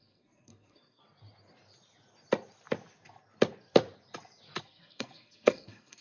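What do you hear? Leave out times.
Meat cleaver chopping raw meat on a wooden log chopping block, mincing it by hand.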